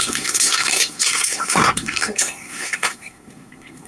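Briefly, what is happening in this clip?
Thick plastic MRE bag being cut open with a knife and its packets pulled out and handled: bursts of tearing, crinkling and rustling plastic with scattered clicks, broken by several short pauses.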